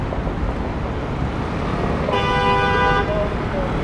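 Steady city traffic noise, with a car horn sounding once for about a second midway through.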